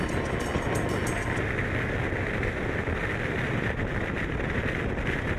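Steady rush of wind over the microphone, mixed with the engine and tyre noise of a Honda Forza 750 scooter cruising on a highway.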